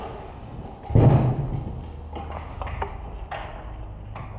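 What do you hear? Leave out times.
Irregular metal clanks, knocks and clicks of tools and parts being handled while trash whippers (row cleaners) are fitted to a planter's row units.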